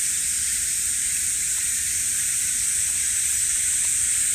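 A chorus of cicadas buzzing as one steady, high-pitched hiss.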